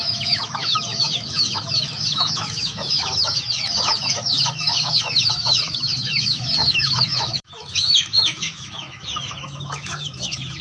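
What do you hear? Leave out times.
A mixed flock of chickens and young chicks clucking and peeping continuously as they feed, with a dense stream of short, high peeps over lower clucks.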